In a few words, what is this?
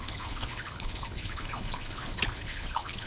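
dripping water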